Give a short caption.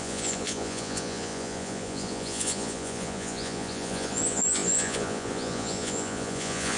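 Small birds chirping.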